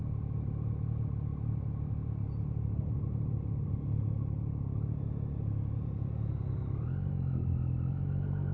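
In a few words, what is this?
motorcycle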